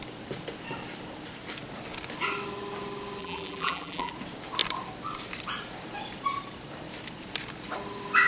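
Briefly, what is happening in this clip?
Dogs whimpering and giving short yips, with light clicks of puppy claws and toys on a tile floor.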